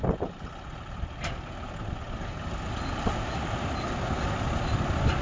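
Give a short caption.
Combine harvester's diesel engine and threshing machinery running steadily while it harvests rice in heavy mud, with a few brief knocks along the way.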